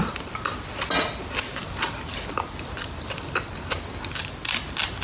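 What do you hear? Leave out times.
Close-up chewing of crispy fried fish.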